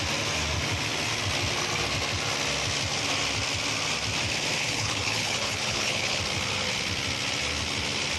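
Sonalika DI 35 tractor's diesel engine running under heavy load as it pulls a fully loaded trolley through sand, a steady low rapid pulsing.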